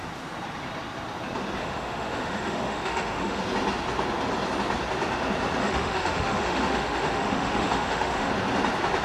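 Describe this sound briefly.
A train passing along the line.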